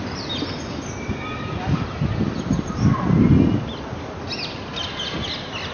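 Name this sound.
birds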